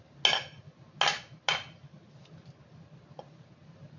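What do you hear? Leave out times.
Stone pestle knocking against a ceramic plate and the rim of a mortar while fried chilies are scraped off the plate: six sharp clinks, some with a short ring, in loose groups of two or three.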